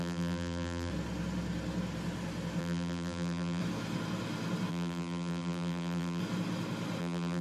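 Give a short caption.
Harman pellet stove running just after ignition: a steady electric hum with rushing air from its combustion blower.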